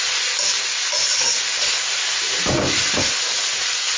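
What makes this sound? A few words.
stir-fry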